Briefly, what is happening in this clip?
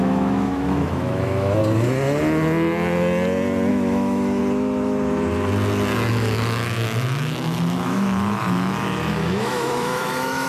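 Rallycross cars racing, several engines revving hard, their pitch climbing and dropping again and again through gear changes and corners.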